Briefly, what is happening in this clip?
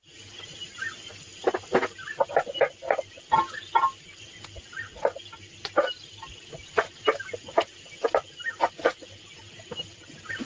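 Kitchen knife chopping vegetables on a wooden cutting board.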